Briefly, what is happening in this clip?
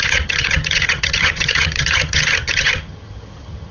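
Typing on a KBD8X MKII mechanical keyboard with lubed Holy Panda tactile switches and GMK Coral keycaps in an undampened case: four runs of rapid keystrokes with short pauses between them.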